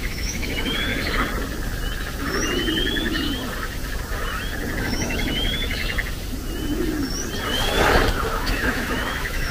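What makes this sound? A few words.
frogs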